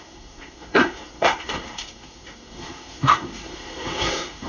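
A few sharp clicks and knocks of plastic parts being handled and fitted at the back of a TV stand, the two loudest about a second in, then a brief rustle near the end.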